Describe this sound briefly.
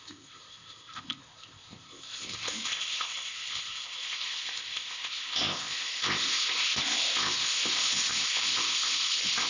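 Chopped tomatoes, onion and tomato paste sizzling in hot oil in a stainless steel pot while a spoon stirs and scrapes against the pot, making scattered clicks.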